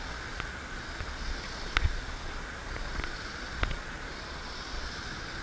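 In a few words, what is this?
waterfall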